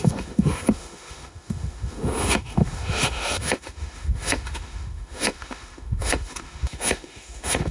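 Kitchen knife cutting peeled raw potatoes on a wooden cutting board: about a dozen unevenly spaced cuts, each ending in a sharp knock of the blade on the board, with a soft slicing sound between the knocks.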